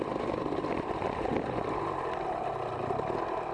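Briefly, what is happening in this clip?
Honda CR250 single-cylinder two-stroke motocross engine running under way, its pitch sweeping up and down again and again with the throttle.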